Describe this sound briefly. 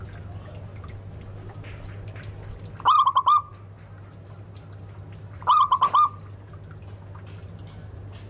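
Zebra dove (perkutut) singing.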